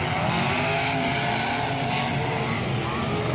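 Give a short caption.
Several stock cars racing on a dirt figure-eight track, many engines revving up and down over one another without a break.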